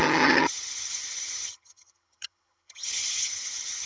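Mini lathe cutting an aluminium part: a louder cutting noise for under a second, then the spindle running with a steady high hiss and faint whine. About two seconds in the sound drops to near silence for a second or so, with one small click, then the running hiss returns.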